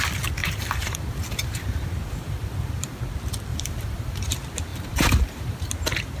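Footsteps crunching and rustling through dry fallen leaves, with the loudest crunch about five seconds in.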